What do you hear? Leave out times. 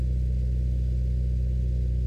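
2015 Subaru WRX's turbocharged 2.0-litre flat-four.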